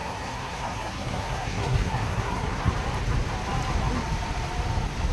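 Steady rain in a thunderstorm, with a gusty low rumble of wind buffeting the phone's microphone. A faint wavering tone sits above the rain.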